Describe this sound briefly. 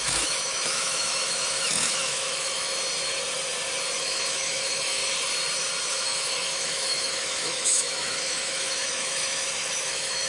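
Carpet extractor's vacuum motor running steadily, with a constant whine, as its wand is pulled across the car's carpet to suck out shampoo water.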